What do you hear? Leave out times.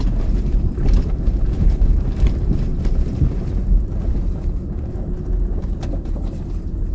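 Kia Mohave SUV driving slowly over a rough dirt trail, heard from inside the cabin. The engine and tyres make a steady low rumble.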